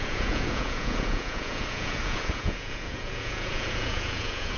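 Wind rushing over a helmet-mounted microphone, over the steady low drone of a motor scooter's engine and tyres at low speed.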